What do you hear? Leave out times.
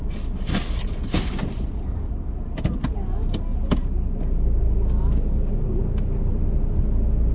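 Low steady rumble of a car heard from inside the cabin.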